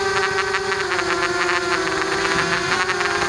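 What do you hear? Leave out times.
Blade 200 QX quadcopter's four brushless electric motors and propellers whining in flight, heard close up from the camera mounted on it. The pitch holds fairly steady.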